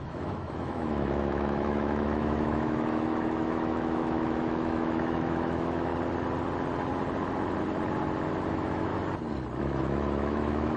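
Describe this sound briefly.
Motor vehicle engine revving.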